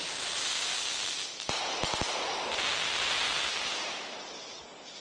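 A shot from a 500-gram consumer firework cake bursts with a sudden bang, followed by dense crackling from a spread of small white stars. A few sharper pops come about two seconds in, and then the crackle fades out.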